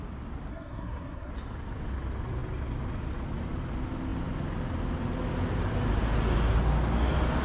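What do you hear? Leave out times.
Road traffic on a busy street: cars and heavier vehicles such as buses or trucks passing.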